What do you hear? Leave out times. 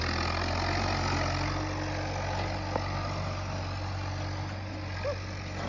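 Swaraj 855 tractor's three-cylinder diesel engine hauling a loaded trolley.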